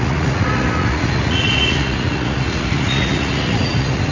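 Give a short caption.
Steady rumble of city road traffic, with a few brief high beeps from passing vehicles.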